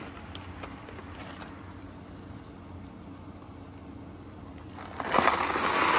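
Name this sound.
pasta pouring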